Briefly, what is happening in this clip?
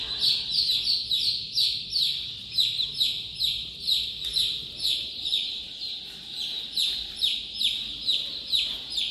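A large flock of chicks peeping nonstop.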